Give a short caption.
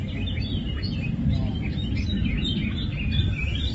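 Several songbirds singing, with many quick overlapping chirps and short trills throughout, over a steady low rumble.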